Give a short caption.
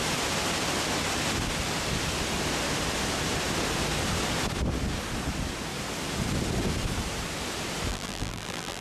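Cyclone Nargis blowing at full force: a dense rush of storm wind and driving rain through palm trees, surging and easing in gusts.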